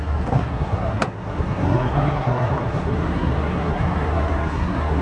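Car door handle pulled and the door latch clicking open, two sharp clicks about half a second apart near the start, followed by the door swinging open over a steady low rumble.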